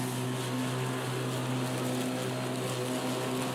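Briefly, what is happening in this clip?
PowerSmart 80V 26-inch cordless electric lawn mower with two side-by-side blades running and cutting thick grass: a steady electric hum under the hiss of the blades in the grass.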